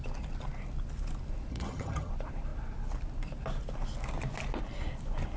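Chicken nuggets being picked through and shifted by hand in a glass bowl: scattered soft taps and clicks.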